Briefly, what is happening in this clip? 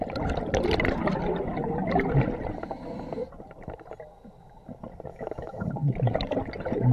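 Scuba diver breathing through a regulator underwater.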